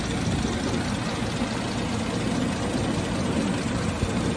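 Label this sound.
car engine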